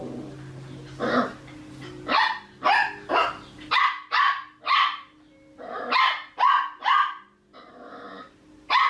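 Papillon puppy play-barking at a cat: about a dozen sharp, high yaps, mostly in quick runs of three.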